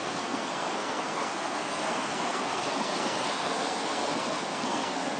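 Rapids of the Falls of Dochart on the River Dochart, water rushing over rocks in a steady, unbroken wash of sound.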